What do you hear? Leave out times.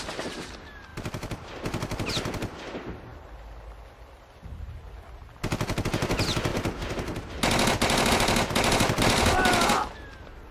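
Machine-gun fire in long rapid bursts, four runs of fast cracks.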